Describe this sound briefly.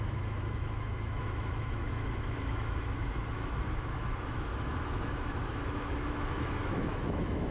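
Motorcycle engine running while riding, under a steady rush of wind and road noise; the engine note holds steady.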